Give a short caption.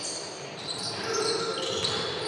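Noise of a football match in play: the ball being struck and bouncing amid players' and spectators' voices, with many short high-pitched squeaks or shouts.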